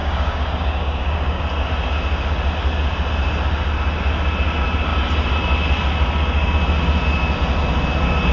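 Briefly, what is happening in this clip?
Two BNSF diesel locomotives leading an empty oil tank train down a grade, running with a low rumble and a steady high whine. The sound grows louder as the train approaches.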